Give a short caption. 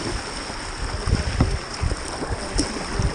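Whitewater kayak moving down a river riffle: rushing, choppy water and paddle strokes splashing, with wind buffeting the microphone in irregular low gusts.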